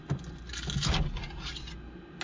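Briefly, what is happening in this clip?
A hand-held scraper sliding under a freshly 3D-printed black ABS bushing on the printer's build plate, prying it off the bed with scraping and clicking. The loudest scrape.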